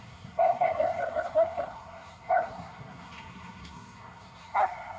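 A dog whining and barking: one long, wavering whine starting about half a second in, then short yips about two seconds apart. The tail of a thunder rumble dies away as it begins.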